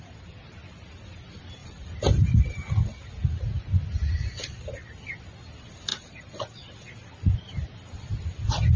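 A steady, high-pitched insect drone, with scattered low thumps, rustles and a few clicks from about two seconds in as a freshly landed snakehead is grabbed in the wet grass.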